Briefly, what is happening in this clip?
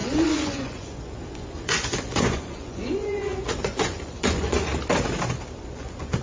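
Cardboard box being worked open by hand: rustling and scraping of the flaps.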